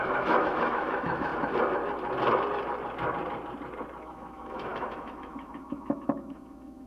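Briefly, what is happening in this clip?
Dense, noisy, crackling texture of an experimental live sound-art score, peppered with small clicks.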